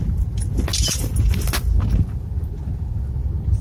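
Low rumble of a Suzuki Swift hatchback rolling over a rough dirt road, heard from inside the cabin. A few sharp knocks and rattles come from the bumps, the loudest about a second in.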